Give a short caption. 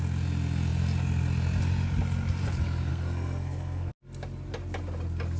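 Hitachi mini excavator's diesel engine running.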